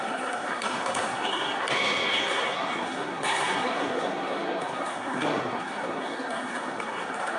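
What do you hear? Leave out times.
Table tennis balls clicking off bats and table tops in a large hall, from the rally at hand and from neighbouring tables, over a steady hall hum.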